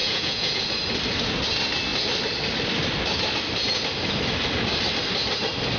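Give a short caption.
Wheels of a BNSF piggyback intermodal freight train banging hard over a railroad diamond crossing in a continuous, rapid rhythm as car after car rolls across.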